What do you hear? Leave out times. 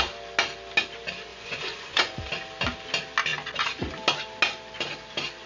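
Metal spatula repeatedly scraping and knocking against a stainless steel wok while chopped garlic and onion fry in oil with a light sizzle.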